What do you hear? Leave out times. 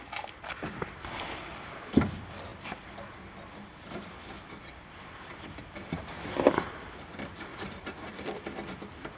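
A curtain being fitted onto its metal rod over a van window by hand: fabric rustling and rubbing, broken by scattered knocks and clicks.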